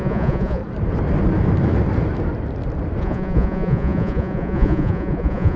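Strong, gusty wind blowing across the microphone: a loud, low rumbling noise that surges and eases, with a brief dip about a second in.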